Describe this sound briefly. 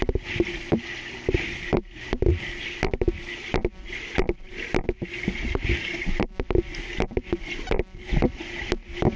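Sound picked up underwater in a swimming pool.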